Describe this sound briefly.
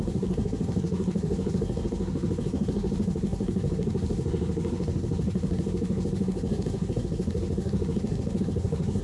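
Freshly rebuilt Kawasaki Brute Force ATV engine running for the first time, idling steadily at an even speed.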